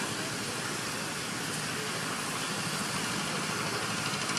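Steady outdoor background noise, an even hiss with a few faint short chirps over it.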